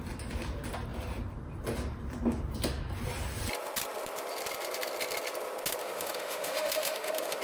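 Masking tape being pulled from the roll and pressed down by hand onto a car's rear hatch: faint crackling and scattered small clicks, with a couple of sharper snaps about three and a half and five and a half seconds in.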